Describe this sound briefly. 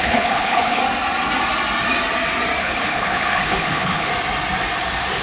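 Steam train running close by.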